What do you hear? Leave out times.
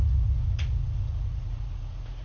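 The final low note of a karaoke backing track, held and fading away slowly.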